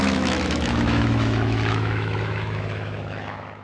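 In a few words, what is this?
aircraft engine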